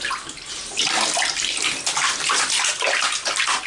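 A baby slapping the bathwater with her hands in a plastic infant bath seat: a quick run of splashes that starts about a second in.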